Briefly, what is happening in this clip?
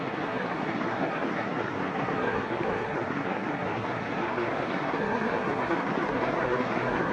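Motorcycle riding at steady speed, heard from a camera on the bike: mostly wind rushing over the microphone, with the engine's steady low hum underneath.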